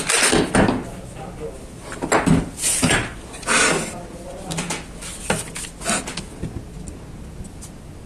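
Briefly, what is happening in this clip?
Makita cordless drill drilling small holes in wood in short bursts, its motor pitch rising and falling as the trigger is eased.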